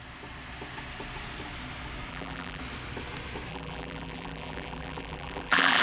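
Electric capsule-cutter mini food chopper motor running in one short burst of under a second, about five and a half seconds in, then winding down with a falling whine as it stops.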